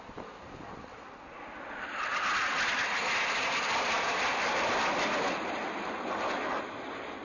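Jet engine noise from a five-ship formation of Turkish Stars NF-5 fighters (each with twin J85 turbojets) flying past overhead. The rushing noise swells about one and a half seconds in, stays loud for several seconds, then drops sharply about six and a half seconds in and carries on at a lower level.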